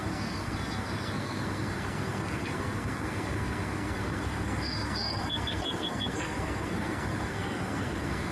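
Steady low outdoor rumble with small birds chirping over it: a quick run of four falling notes about half a second in, then a series of five short chirps about five and a half seconds in.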